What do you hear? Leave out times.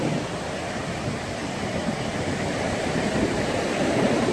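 Ocean surf from small waves breaking along a flat sandy beach: a steady rushing wash that swells and eases a few times.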